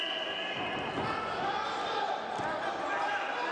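Voices calling out in a large sports hall, echoing, with a few dull thuds around the middle.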